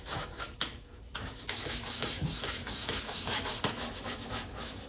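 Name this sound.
sink scrubbing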